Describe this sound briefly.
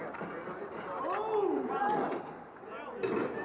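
Several people talking in the background.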